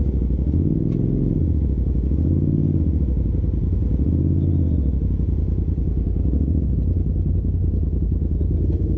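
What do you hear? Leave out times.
A Polaris RZR side-by-side's engine runs steadily at low revs.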